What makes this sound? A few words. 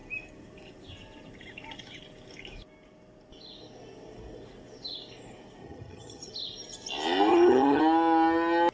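cow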